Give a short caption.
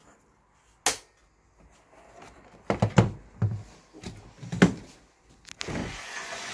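Plastic parts of a Toyota Prius Gen 2 instrument cluster knocking and clicking as they are handled and fitted into the black housing.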